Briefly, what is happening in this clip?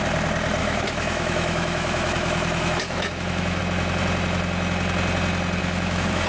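John Deere 310A backhoe's 4219DT 3.6-litre four-cylinder diesel engine running steadily.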